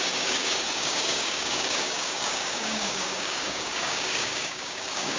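Plastic cooking bags crinkling and rustling as several people pull them open by hand, a steady crackly rustle throughout.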